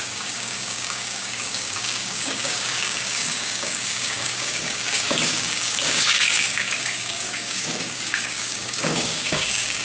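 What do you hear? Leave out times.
Pieces of butterfish frying in hot oil in a skillet: a steady sizzle with fine crackling.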